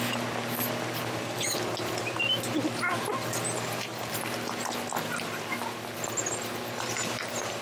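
Scattered short animal calls and sharp clicks over a steady low hum, the calls busiest in the first half.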